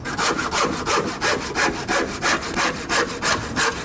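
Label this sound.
handsaw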